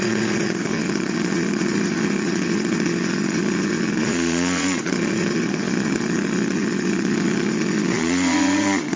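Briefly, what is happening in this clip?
The 111cc two-stroke gasoline engine of a large-scale Extra 300L model airplane running on the ground while held in place.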